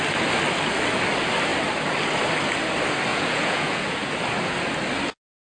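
Pool water splashing and sloshing in an indoor swimming pool as a small child swims breaststroke, a steady wash of noise that cuts off abruptly near the end.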